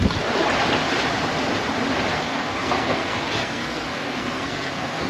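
Steady wash of sea water and waves around the hull of a sailboat under sail.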